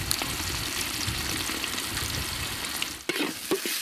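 Eggs sizzling as they fry in oil in a hot wok. From about two and a half seconds in, a series of strokes: a metal spatula scraping against the wok as it stirs and breaks up the eggs.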